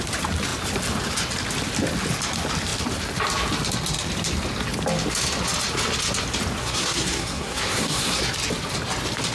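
Zwartbles sheep shuffling and feeding at a metal feed trough: irregular clicks and knocks from hooves on the muddy yard and muzzles against the trough, with one sharper knock about four and a half seconds in.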